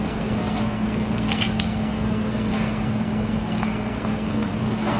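Knife cutting through raw chicken meat and cartilage as a whole chicken is deboned, with soft wet squishing of the flesh being handled and a few faint clicks. A steady low hum runs underneath.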